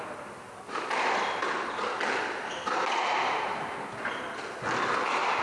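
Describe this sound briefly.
Squash rally.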